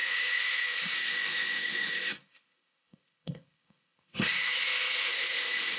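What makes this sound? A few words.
drill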